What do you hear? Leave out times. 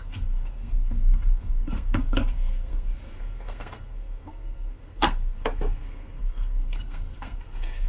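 Scattered small clicks and short rubbing sounds of hands working on a resin model: a super glue tube being handled at a seam and fingertips rubbing glue and powder into the cracks, over a low steady hum.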